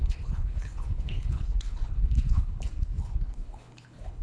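Close-miked chewing with wet mouth clicks and smacks, coming irregularly over a low rumble.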